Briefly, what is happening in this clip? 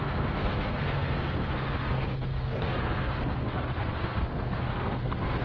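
Kawasaki motorcycle engine droning at a steady cruising speed, under loud wind rushing over the microphone.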